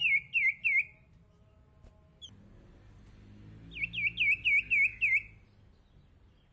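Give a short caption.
Young common iora (cipoh, sirtu) singing.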